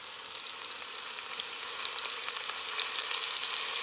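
A beef roast sizzling and crackling in hot oil in the stainless inner pot of a Pampered Chef Quick Cooker on its sear setting, growing louder about one and a half seconds in.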